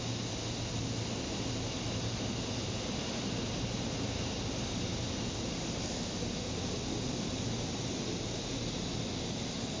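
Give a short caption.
A Shinkansen Series 0 train arriving and rolling past close by on the platform track as it slows to stop.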